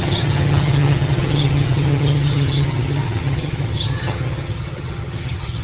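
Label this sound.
engine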